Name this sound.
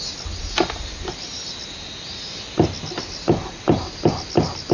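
charcoal drawing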